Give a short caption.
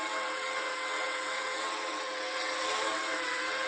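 Handheld rotary disc sander running at a steady high pitch while sanding the black film of converted rust off a steel seat pan after electrolysis.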